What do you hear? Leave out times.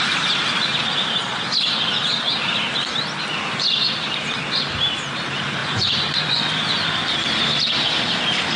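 Outdoor street ambience: birds chirping in short, repeated calls over a steady background hum.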